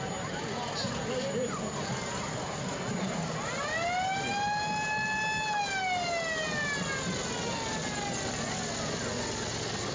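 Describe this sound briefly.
Fire truck siren wailing in three slow cycles, each rising in pitch, holding.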